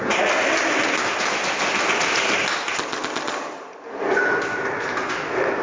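Airsoft gun firing a quick burst of about six sharp shots about three seconds in, with a couple of single shots before it, over a steady noisy background.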